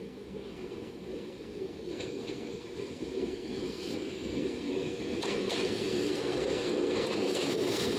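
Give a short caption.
JR West DEC700 diesel-electric railcar passing slowly. Its diesel engine runs, growing louder as the car comes close and fading as it draws away, with a few sharp clicks as the wheels cross rail joints.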